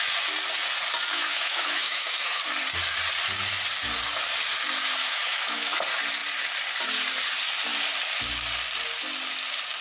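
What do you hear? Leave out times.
Sliced potatoes frying in hot oil and onion in a stainless steel pot, sizzling steadily while a wooden spoon stirs and scrapes them, with small clicks and knocks against the pot.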